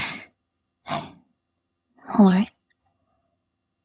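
A woman's short, breathy exhalations at the start and about a second in, then a louder voiced sigh with a wavering pitch about two and a half seconds in. The sounds are those of someone embarrassed and close to tears.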